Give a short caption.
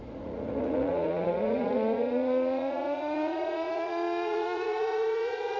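Castle Castings mechanical siren winding up from a standstill.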